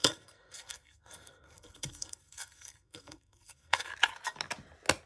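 A clear plastic craft container and packaging handled by hand: scattered plastic clicks and taps with light rustling. There is a sharp click about a quarter second in, a busier stretch around four seconds and another sharp click near the end.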